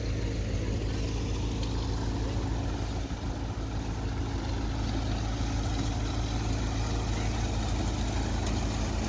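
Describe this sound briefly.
Sahu soybean threshing machine, driven by the tractor beside it, running steadily as soybean plants are fed in: a constant loud machine and engine drone with a steady low hum.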